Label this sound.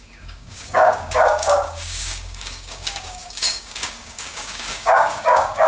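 dog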